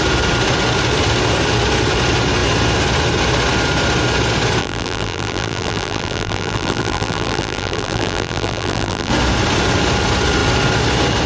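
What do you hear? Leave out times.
Medical helicopter hovering low over a rooftop helipad as it comes in to land, its rotor and engines running steadily with a steady high whine.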